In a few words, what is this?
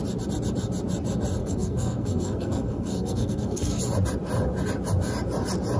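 pencil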